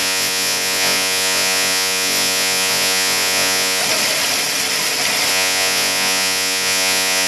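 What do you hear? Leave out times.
Model 198 hammer mill, driven by a 4 hp 220 V single-phase electric motor, running steadily and loudly while grinding shotgun shell plastic through a 10 mm screen.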